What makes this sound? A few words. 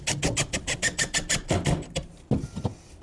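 power drill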